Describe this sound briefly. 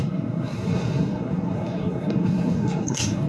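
Light handling noise.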